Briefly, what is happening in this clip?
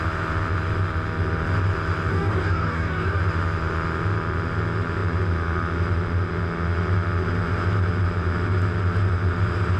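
Motorcycle engine running steadily at cruising speed, with wind and tyre noise from a wet road.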